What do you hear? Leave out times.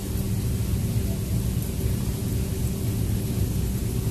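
Heavy rain outside heard from indoors as a steady low rumble.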